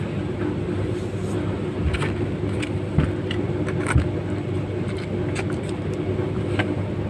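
Plastic spoon clicking and scraping against food and its paper wrapper, with two sharp clicks about three and four seconds in, over a steady low hum.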